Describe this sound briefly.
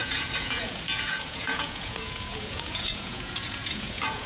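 Mussel pancake sizzling in oil on a large flat steel pan, with metal spatulas repeatedly scraping and tapping the pan, some strokes ringing briefly.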